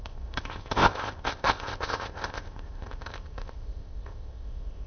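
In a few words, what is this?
plastic bag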